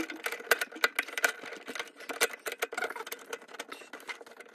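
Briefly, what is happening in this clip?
Many small, irregular metal clicks and clinks from a garbage disposer's mounting ring and its bolts being fitted and turned by hand against the sink flange.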